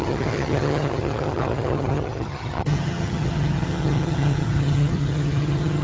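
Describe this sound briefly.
Motor scooter running in city traffic, its engine mixed with the noise of surrounding cars and motorbikes.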